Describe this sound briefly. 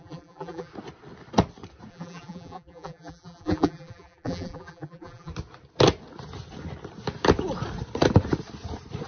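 A cardboard shipping box being opened and unpacked by hand.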